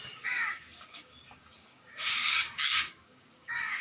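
Crow cawing: a short call near the start, two louder caws a little past halfway, and fainter calls near the end.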